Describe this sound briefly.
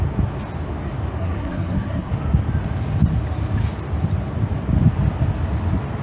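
Motor oil pouring from a plastic quart bottle into a car engine's oil filler neck, over a steady low rumble.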